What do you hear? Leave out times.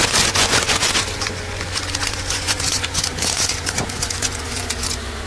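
Bubble wrap and plastic packaging crinkling and crackling as a boxed toy figure is unwrapped, its box opened and the figure taken out of its plastic tray.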